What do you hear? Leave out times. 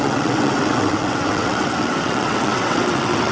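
Heavy diesel dump truck engine running steadily.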